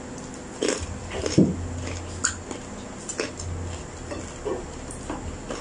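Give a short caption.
Chewing and crunching of crispy deep-fried pork knuckle (crispy pata) skin.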